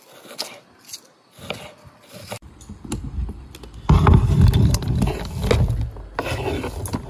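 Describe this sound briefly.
Kitchen knife slicing onion on a wooden cutting board, a scatter of sharp cuts and taps.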